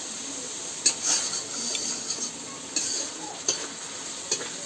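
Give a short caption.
Spice paste and tomatoes sizzling steadily in oil in a steel karahi while a metal spoon stirs and scrapes, clinking against the pan now and then.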